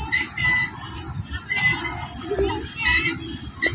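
Steady high-pitched buzz of insects, with short bird chirps scattered over it and a cluster of chirps about three seconds in.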